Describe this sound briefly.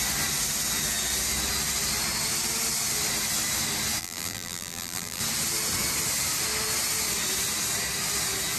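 Handheld electric disc grinder sanding a blue epoxy floor coating, running steadily with its hissing whine and a slightly wavering motor pitch as it is worked over the surface. This is the sanding of the first coat and its touch-ups ahead of the final coat.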